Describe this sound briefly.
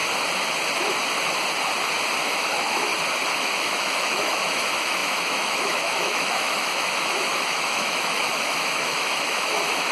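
Small stream rushing steadily over its bed at the foot of a storm-collapsed roadside bank.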